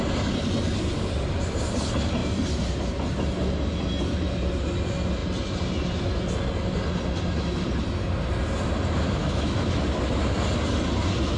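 Freight cars of a manifest train, centerbeam flatcars loaded with lumber, rolling steadily past close by: the continuous noise of steel wheels on the rails.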